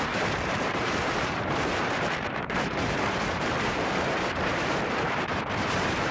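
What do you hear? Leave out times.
Wind rushing and buffeting over the microphone of a motorcycle riding at highway speed, about 75 km/h, with the road and riding noise under it; it stays steady and dense throughout.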